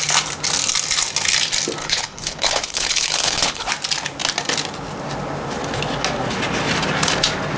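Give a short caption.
Clear plastic wrapping crinkling and tearing as hands unwrap a rolled diamond-painting canvas.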